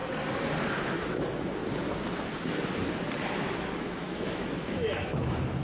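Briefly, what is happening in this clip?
Ice hockey play on an indoor rink: skate blades scraping the ice.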